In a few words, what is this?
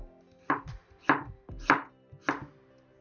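knife chopping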